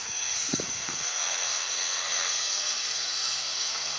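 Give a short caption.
An aircraft flying over, with a thin high whine in its engine noise.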